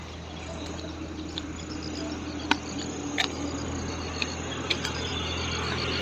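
Insects chirping in quick trains of short, high-pitched pulses, with a few sharp clicks and a low steady hum that grows slightly louder near the end.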